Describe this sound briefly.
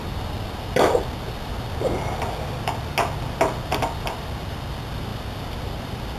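Irregular sharp clinks and taps of a screwdriver and small parts against a motorcycle's chrome top clamp, about a dozen in all.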